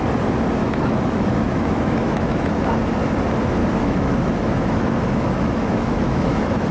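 A SEPTA Market-Frankford Line elevated train running along the track, heard from inside the car as a loud, steady rumble.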